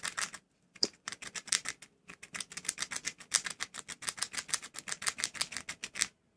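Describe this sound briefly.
Squirrel chewing hard food, fast crunching clicks in bursts with short pauses, broken now and then by a single sharp hiccup.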